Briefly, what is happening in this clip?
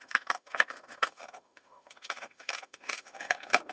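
Scissors snipping into a paperboard chicken bucket.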